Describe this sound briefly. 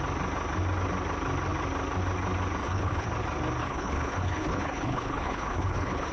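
Tractor engine running with a rapid, even chug.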